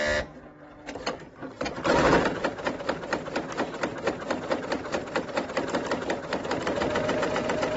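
Serger (overlocker) sewing a two-thread flatlock along a sweater-knit edge: a fast, even run of needle and looper ticks that starts about two seconds in and keeps going. A brief steady tone sounds at the very start.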